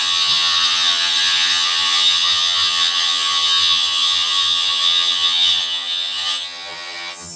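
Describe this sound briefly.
Electric angle grinder with a cutting disc sawing through a natural stone tile: a loud, high-pitched grinding whine.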